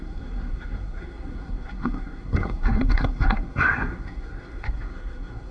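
Metal clicks and knocks from hands working a cable lasher over coaxial cable and steel messenger strand, bunched in the middle, with a short scrape about three and a half seconds in.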